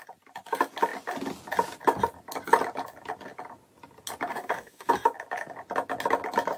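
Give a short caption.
Clear plastic treat ball with small loose pieces inside, rolling and rattling on a wooden tabletop as a rosy-faced lovebird pushes it with its beak.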